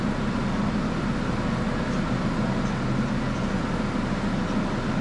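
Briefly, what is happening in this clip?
Steady mechanical hum of a walk-in dairy cooler's refrigeration fans.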